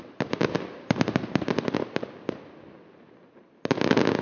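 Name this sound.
fireworks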